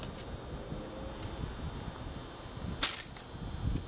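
A homemade hickory-and-bamboo laminated bow is shot once, about three seconds in. The string is released with a single sharp snap as a light arrow leaves the bow.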